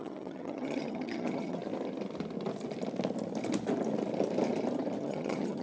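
Casters of a wheeled flight case rolling over a hard floor as it is pushed along, a steady rumble with faint clicks and knocks from the case.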